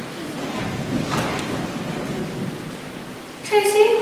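Low rumbling and shuffling of several performers' footsteps on a hollow wooden stage, with a few faint knocks. A voice starts speaking near the end.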